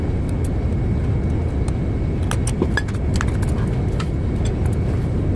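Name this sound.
engine parts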